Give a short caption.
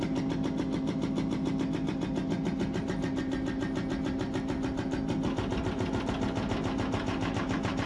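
Mini excavator's hydraulic breaker hammering into the ground with rapid, even blows over the machine's steady engine.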